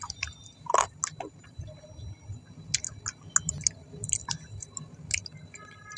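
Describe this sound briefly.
Close-miked chewing, with irregular wet mouth clicks and smacks as food is chewed.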